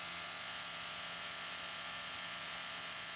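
Kingtex UH-9105 industrial sewing machine running steadily at high speed during a speed test of about 5000 stitches a minute: a dense mechanical buzz with a steady high-pitched whine over it.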